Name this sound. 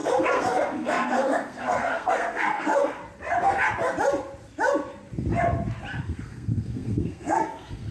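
dog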